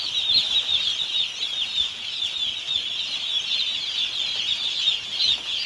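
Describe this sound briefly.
A large flock of young chicks peeping continuously: a dense chorus of many overlapping high-pitched cheeps.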